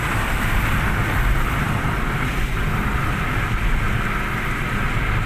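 Steady road and engine rumble heard inside a moving car's cabin at speed, mostly a low rumble with a hiss of tyre and wind noise over it.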